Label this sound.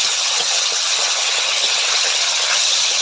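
frying fish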